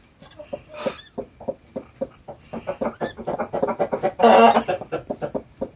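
Mother hen brooding kittens, clucking in a quick run of short, repeated soft clucks that come closer together in the middle. About four seconds in there is one louder, harsher burst.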